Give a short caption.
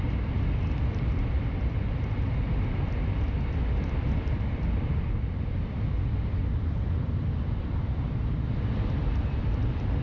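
Shinkansen bullet train running at speed, heard from inside the passenger car.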